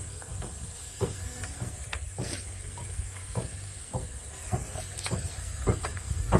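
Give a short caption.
Irregular light clicks and taps of wire and tools being handled as a pig carcass on a bamboo spit is wired shut for lechon.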